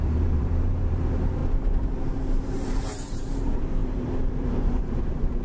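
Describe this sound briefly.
Truck engine running on the road, heard from inside the cab along with road and wind noise.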